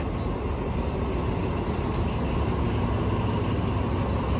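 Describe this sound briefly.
Diesel-electric locomotive engines running: a steady low rumble.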